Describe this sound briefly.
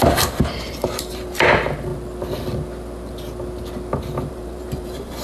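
Chef's knife cutting carrots on a wooden cutting board: irregular knocks of the blade hitting the board, with pauses between cuts.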